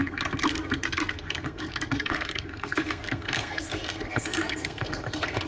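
A metal spoon stirring coffee in a mug, clinking rapidly and irregularly against the sides.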